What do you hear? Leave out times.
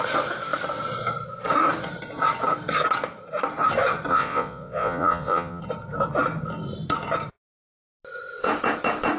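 Metal spatula stirring and scraping a masala-and-water mix in an aluminium pressure cooker.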